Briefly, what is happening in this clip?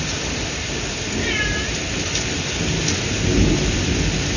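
Steady rain with thunder rumbling.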